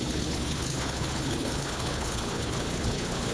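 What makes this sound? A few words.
snowblower engine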